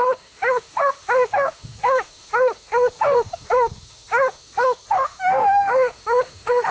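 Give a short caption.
Beagles baying while running a rabbit's scent.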